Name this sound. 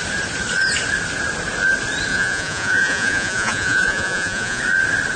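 tone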